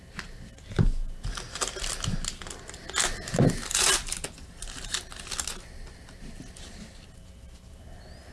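Foil wrapper of a Topps Chrome card pack being torn open and crinkled by gloved hands, in a few bursts from just over half a second in until about five and a half seconds in, loudest near the middle, with a light knock about three and a half seconds in.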